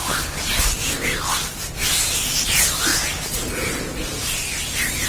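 A series of faint, soft swishes of hands making plucking motions close to the microphone.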